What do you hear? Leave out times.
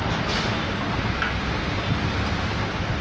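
Steady background rumble of road traffic, with a few faint clicks as a screw on a pedestal fan's motor shaft is tightened.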